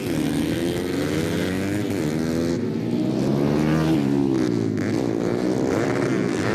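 Several small-displacement racing motorcycle engines revving hard at once, their overlapping pitches rising and falling as the bikes accelerate and shift through the gears.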